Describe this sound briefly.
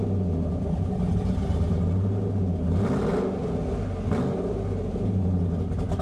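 Car engine running, heard at its dual exhaust tips.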